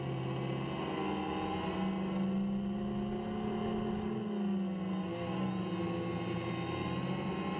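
Quadcopter drone's motors and propellers buzzing steadily, heard from its onboard camera. The pitch wavers up and down as the drone manoeuvres, dipping briefly about four and a half seconds in.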